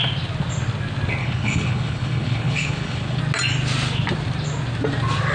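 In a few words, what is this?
rooster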